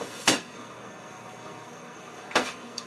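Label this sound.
cupboard door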